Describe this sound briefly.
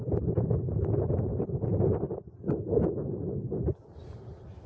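Wind buffeting the camera microphone in gusts.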